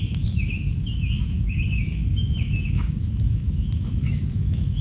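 A songbird singing a quick run of short, high chirps, over a steady low rumble.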